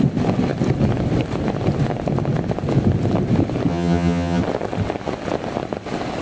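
Heavy rain falling as a dense patter of drops, with wind buffeting the microphone into a low, uneven rumble.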